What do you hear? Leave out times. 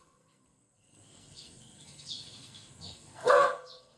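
A dog barking.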